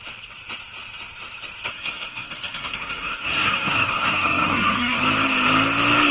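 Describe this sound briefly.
Quad (ATV) engine revving hard while stuck in a deep mud pit, its pitch rising and falling over a loud hiss.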